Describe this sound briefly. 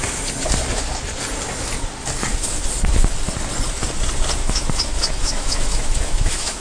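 Paper towel rubbed quickly back and forth over a MacBook's glass screen, scrubbing off the anti-glare coating with toilet-bowl cleaner.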